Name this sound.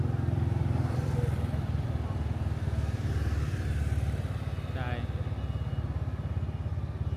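motor scooter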